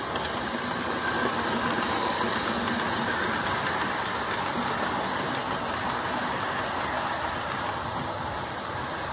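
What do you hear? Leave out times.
A Tri-ang Hornby OO-gauge model train running on the layout's track: a steady whirr of motor and wheels on the rails that swells and eases as the train moves past.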